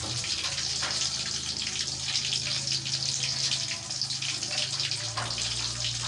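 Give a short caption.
Galangal-spiced chicken pieces frying in hot oil in a wok: a steady sizzle with fine, continuous crackling.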